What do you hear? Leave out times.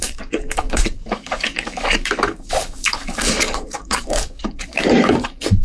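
Cooked king crab being broken apart by hand: many sharp cracks and snaps of shell with tearing of the meat, mixed with chewing.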